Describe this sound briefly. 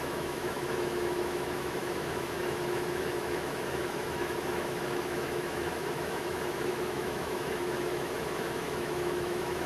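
Cabin sound of a New Flyer C40LF natural gas transit bus driving at low speed.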